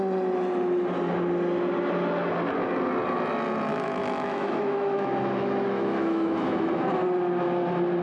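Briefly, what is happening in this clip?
Audi R18 e-tron quattro's 4.0-litre 120° V6 TDI diesel race engine. First a car slows for a corner, its engine note falling.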